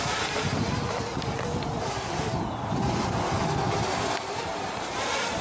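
Quadcopter drone flying overhead, its propellers giving a faint steady whir under a hiss of wind on the microphone.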